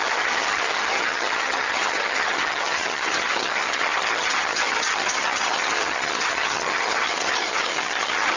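Audience applauding, many hands clapping steadily, easing slightly near the end.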